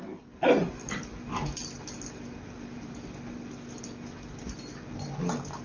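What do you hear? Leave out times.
Puppies play-fighting, giving a handful of short yips and barks.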